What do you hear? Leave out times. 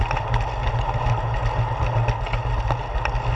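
Steady low rumble of wind and ride vibration picked up by a handlebar-mounted GoPro Hero 4 on a moving bicycle.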